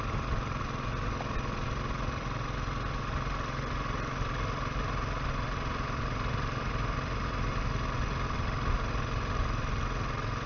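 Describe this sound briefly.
Royal Enfield motorcycle engine running steadily under way, its note holding even throughout.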